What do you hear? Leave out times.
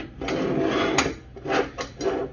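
Handling of a Ludwig Speed King bass drum pedal's cast-aluminium footboard and heel hinge on a wooden table.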